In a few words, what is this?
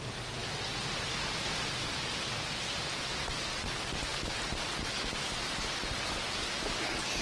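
rain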